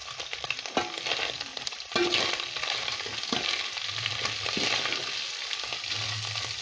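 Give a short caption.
Small fish sizzling as they fry in a metal pot, with a metal spoon scraping and clicking against the pot as they are stirred.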